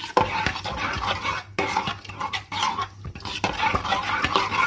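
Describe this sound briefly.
A spatula scraping and tapping masala paste out of a steel grinder jar gives a few scattered clinks.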